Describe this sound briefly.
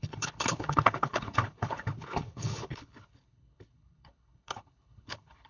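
Plastic casing of an electric fan heater being handled and pulled apart: irregular clicks, knocks and rattles of plastic parts, with pauses between bursts of handling.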